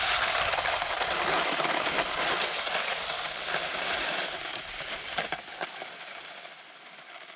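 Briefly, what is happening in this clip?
RVL8 Blunt XL skiboards sliding and scraping over groomed snow, with wind rumbling on the camera microphone as the rider descends.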